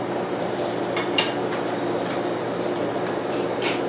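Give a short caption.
A few sharp clinks of a metal kitchen utensil against a frying pan and dishes.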